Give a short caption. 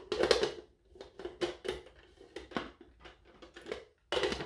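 Small electric food processor run in short pulses, its blade mincing shrimp.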